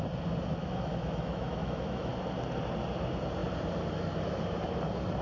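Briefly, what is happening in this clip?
Bobcat S630 skid-steer loader's diesel engine running steadily as the machine drives and turns on gravel.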